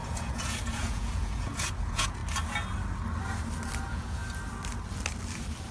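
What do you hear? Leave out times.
A knife blade digging and scraping into grassy soil.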